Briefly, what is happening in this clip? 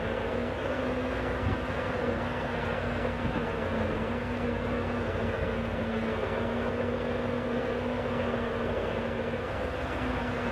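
Scania R650's V8 diesel running steadily to power the timber crane's hydraulics, a constant hum whose pitch wavers slightly as the crane works.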